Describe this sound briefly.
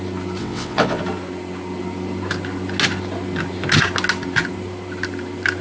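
Small screws being driven by hand with a screwdriver into the metal hard drive housing of an HP ProDesk 400 G3 Mini: irregular light clicks and ticks of the bit and screws on metal.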